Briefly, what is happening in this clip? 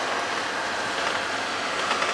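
Clattering rattle and steady rolling noise of a ride over rough, rutted dirt.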